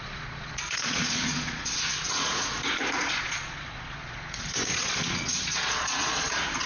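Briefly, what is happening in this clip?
Gloria Babochka industrial walnut cracker at work.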